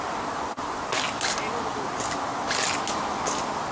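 Scattered single shots from airsoft guns, short sharp pops coming irregularly, about half a dozen in four seconds, over a steady faint hiss.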